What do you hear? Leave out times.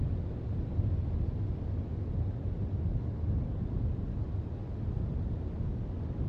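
Wind buffeting an outdoor camera microphone: a steady low rumble that swells and eases with the gusts.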